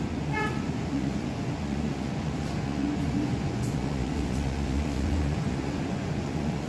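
Steady background rumble and hum, swelling a little in the second half, with one short pitched tone about half a second in.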